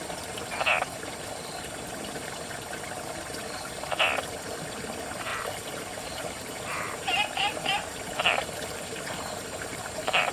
Coffee Maternal grandmother, Puli, Taiwan - Night
First experience.
Zoon H2n MX+XY (2015/8/31 001), CHEN, SHENG-WEN, 陳聖文